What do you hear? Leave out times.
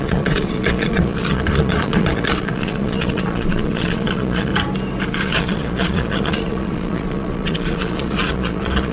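Pizza cutter wheel rolling back and forth through a toasted tortilla quesadilla on a plate: irregular clicks and scraping as the blade rides over the plate, with a few sharper clacks.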